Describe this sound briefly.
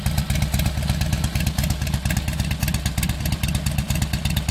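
2011 Harley-Davidson Forty-Eight Sportster's 1200 cc V-twin idling through a Vance & Hines Blackout 2-into-1 exhaust with its standard baffles, a steady low rumble.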